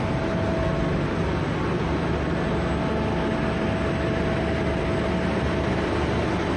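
Steady running noise of waste-feed plant machinery, an even low hum with a faint steady whine over it.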